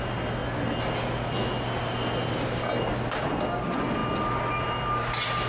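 Factory floor noise: a steady machinery hum with a few clanks and knocks of parts and tools being handled at an assembly station. A thin steady whine comes in about four seconds in.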